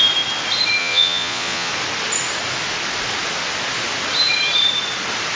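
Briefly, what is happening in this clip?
Steady, even forest hiss with a bird calling over it.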